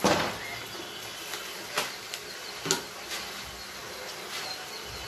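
Small handling sounds of a spoon and a yeast packet: one sharp knock about a quarter second in, then a few lighter clicks and taps.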